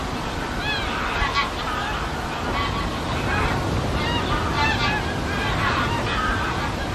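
A flock of greylag geese honking in flight: many short calls, overlapping, one after another.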